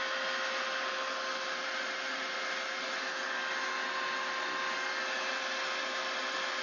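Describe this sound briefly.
A router on a home-built CNC mill switched on.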